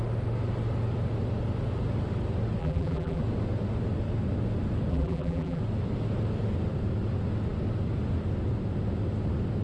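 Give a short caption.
Harley-Davidson Softail Slim's V-twin engine running steadily at highway cruising speed, a constant low drone under a steady rush of wind and road noise.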